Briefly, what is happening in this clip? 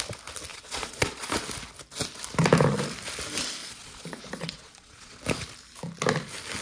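Plastic bubble wrap crinkling and crackling as hands pull it open. The handling noise is irregular.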